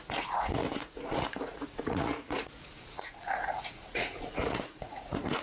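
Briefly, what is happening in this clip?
Close-up crunching and chewing of shaved ice and frozen ice chunks: quick runs of sharp crunches with short pauses between mouthfuls, with a metal spoon scooping ice from a steel pot.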